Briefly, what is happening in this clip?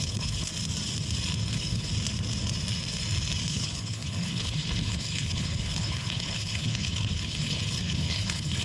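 Shielded metal arc (stick) welding with a 7018 electrode: the arc crackles and sizzles steadily, without a break.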